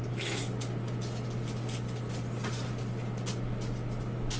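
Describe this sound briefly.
Scattered light clicks and rustles of trading cards and foil pack wrappers being handled on a table, over a steady low electrical hum.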